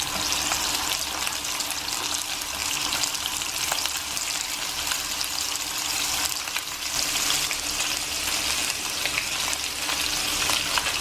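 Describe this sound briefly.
Liquid bubbling at a rolling boil in a non-stick frying pan, over a steady low hum.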